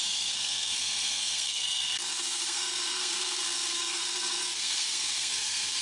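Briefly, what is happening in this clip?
Abrasive cut-off saw cutting through steel tubing, its motor pitch dipping as the wheel bites.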